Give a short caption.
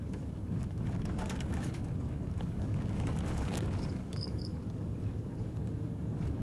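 Cabin noise of a Nissan NV200 van driving a narrow, winding hill road: a low engine and tyre rumble with scattered knocks and rattles.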